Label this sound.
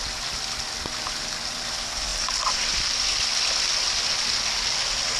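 waterfall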